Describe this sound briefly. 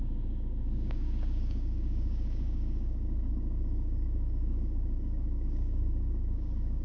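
Fiat Grande Punto's engine idling, heard from inside the cabin as a steady low rumble.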